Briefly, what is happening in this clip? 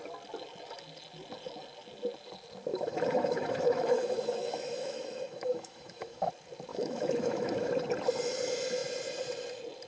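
Scuba diver breathing through a regulator underwater.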